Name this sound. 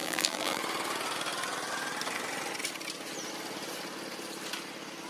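vehicle engine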